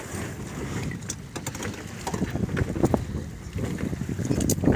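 Fishing boat at sea: a steady low rumble with wind on the microphone, and a few sharp knocks scattered through it.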